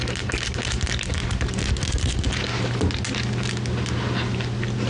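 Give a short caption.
A crisp wafer bar being bitten and chewed right at the microphone.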